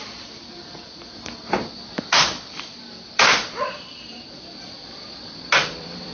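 Several sharp knocks and bangs on a corrugated metal roof while mangoes are knocked down with a long bamboo pole. The loudest two come about two and a half and three and a half seconds in, and a last one comes near six seconds. A steady insect trill sounds underneath.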